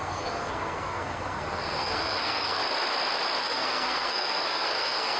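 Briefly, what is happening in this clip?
Outdoor wetland ambience.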